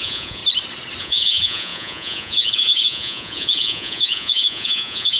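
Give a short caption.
Budgerigars chattering and warbling continuously: a dense, unbroken stream of quick chirps and squawky notes.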